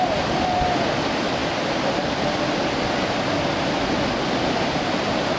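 Whitewater rapids of a mountain river rushing steadily, an even, loud wash of water noise.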